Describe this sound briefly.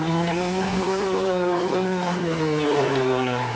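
A demolition-derby minivan's engine revving.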